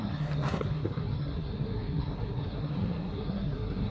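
Steady low background hum, with a few faint rustles of a box being handled in the first second.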